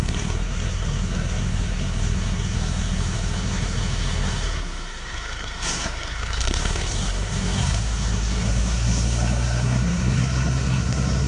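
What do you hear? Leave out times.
Mahindra Arjun 555 tractor's four-cylinder diesel engine revved hard and held at high revs as it drives through deep paddy-field mud, easing off and revving up again in four long pulls. The strain is that of a tractor working to get through or out of the mud.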